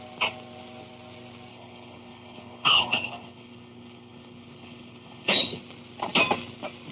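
A few sharp metallic clanks of hand tools striking railway track, the loudest about two and a half seconds in with a brief ring after it, and two more close together near the end. Under them runs the steady hum of an old optical soundtrack.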